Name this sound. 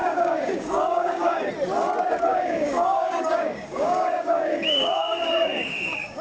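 crowd chanting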